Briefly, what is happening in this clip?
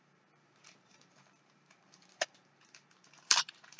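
Foil trading-card pack wrapper crinkling and tearing as it is opened by hand.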